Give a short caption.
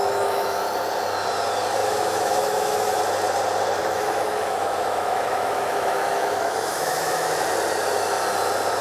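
DeWalt D28730 14-inch abrasive chop saw cutting through a steel wide-flange beam: the 2300 W motor runs with a steady roar while the disc grinds through the steel. The motor is straining under the heavy cut yet keeps running without stalling.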